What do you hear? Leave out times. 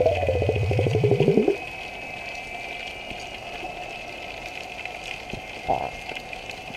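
Muffled underwater water noise heard through a submerged camera while snorkeling.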